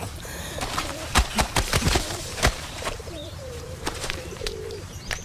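Pigeons cooing steadily, with repeated sharp slaps and rustles of wet clothes being scrubbed and handled.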